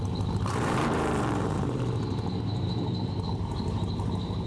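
Chevy 5.7 V8 with an aftermarket cam running through a Corsa Bullet muffler: it idles with a low rumble, is revved once about half a second in, and drops back to idle.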